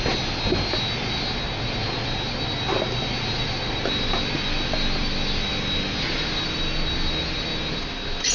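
Steady hum of kitchen machinery with a thin high whine, under light knocks and clinks of stainless-steel food containers and utensils. A short sharp metallic rattle comes near the end.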